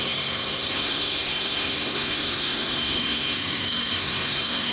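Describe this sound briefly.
KAIDA 600 bridge saw running, its blade cutting stone slab with a steady mechanical hum.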